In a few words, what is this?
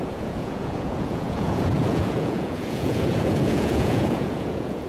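ocean waves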